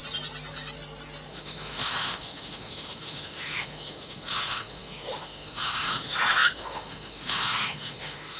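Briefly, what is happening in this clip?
Insects chirring steadily and high-pitched.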